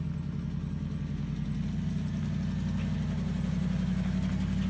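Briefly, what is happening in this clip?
Ram pickup truck's engine running under load as it tows a car trailer carrying a 1978 Oldsmobile Cutlass.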